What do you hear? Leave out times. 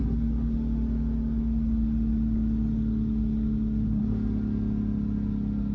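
Ford Mustang's Coyote 5.0 V8 heard from inside the cabin while driving.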